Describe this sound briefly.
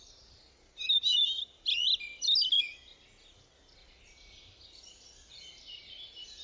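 Small birds chirping and twittering.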